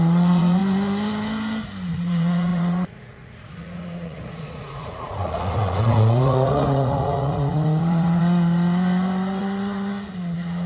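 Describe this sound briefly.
Historic rally cars accelerating hard past on a loose gravel stage, one after another. Each engine note climbs in pitch through the revs and drops back at quick upshifts, and the passes are broken by sudden cuts between cars.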